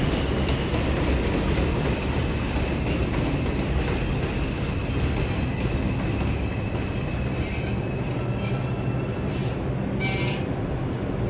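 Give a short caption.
An R142 subway train (New York City Transit 4 train) running into an elevated station on open steel track.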